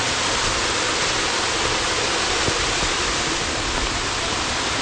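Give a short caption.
Waterfall pouring over a rock ledge into a pool.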